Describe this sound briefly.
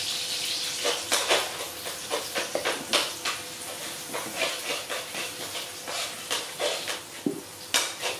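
Irregular clatter of light clinks and knocks.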